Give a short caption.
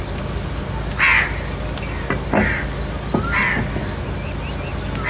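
House crows cawing, about six short harsh caws spread out with gaps between them. Brief whistled notes and a few sharp clicks come in between the caws.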